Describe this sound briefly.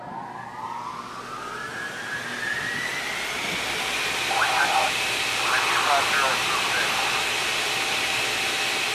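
Jet airliner engines spooling up.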